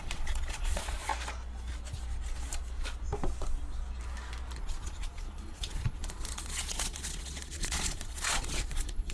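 Cardboard hobby box flap opened, then a foil-wrapped Panini Preferred card pack crinkling in the hands and being torn open, in a run of irregular rustles and rips.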